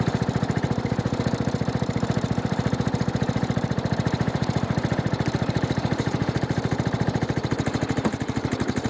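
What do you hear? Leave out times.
Craftsman garden tractor's engine running steadily right under the microphone, with a fast, even pulse, as it drives the front-end loader.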